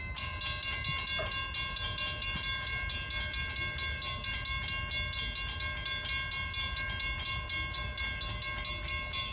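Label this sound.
bell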